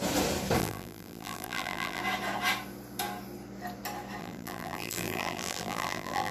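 Wire whisk stirring a cream sauce in a skillet, scraping and rubbing irregularly against the pan, over a steady low hum. A short knock sounds just before the first second.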